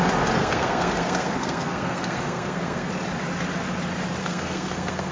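Car engine and road noise heard from inside the cabin while driving in city traffic: a steady low engine hum under an even tyre rumble, getting a little quieter over the first two seconds.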